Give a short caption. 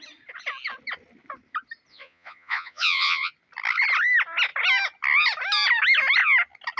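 A flock of rose-ringed parakeets calling.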